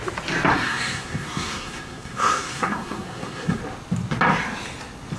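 Scattered knocks and thumps on a wooden floor, the loudest about four seconds in.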